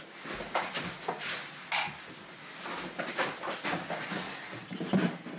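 Handling noise as the camera is moved and set down: rustling with scattered clicks and knocks, the sharpest knock about one and a half seconds in.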